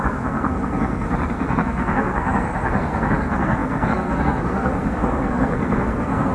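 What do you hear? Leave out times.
Steam locomotive approaching, still out of sight.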